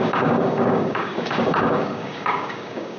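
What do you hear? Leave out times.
Irregular knocks and clatter as a metal skewer-making box and wooden skewers are worked against a table to skewer cubed meat, with about six louder bangs spread through.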